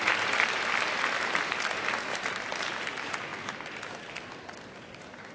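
Audience applause in a large arena, loud at first, then dying away over a few seconds until it has mostly faded out near the end.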